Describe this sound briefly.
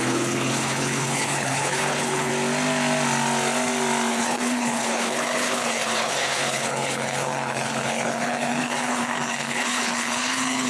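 Lifted mud truck engines running while the trucks churn through deep muddy water.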